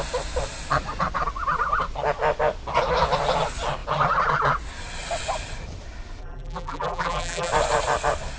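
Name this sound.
goose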